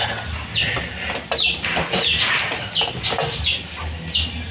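A bird repeatedly giving short, falling chirps, about one every half-second to second. A couple of sharp clicks come from a small nut and screw being handled with a screwdriver on the printer's frame.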